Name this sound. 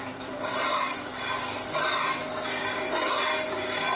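spatula scraping pan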